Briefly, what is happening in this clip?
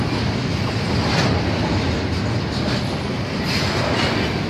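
Double-stack intermodal freight train rolling past a grade crossing: a steady rumble and clatter of wheels on rail.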